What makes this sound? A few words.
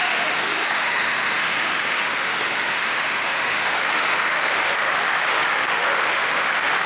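applause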